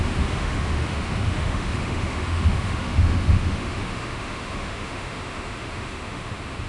It is night and a storm is approaching the shore, several distant thunders.
distant, Talamanca, coast, thunders, night, wind